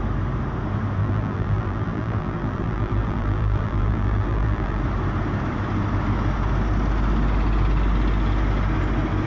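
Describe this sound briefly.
InterCity 125 HST running slowly into the platform.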